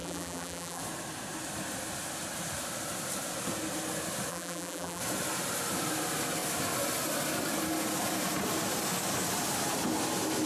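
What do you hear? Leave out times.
Bulleid West Country class steam locomotive arriving slowly into a station platform, getting steadily louder as it draws near, with steam hissing as the engine passes close by.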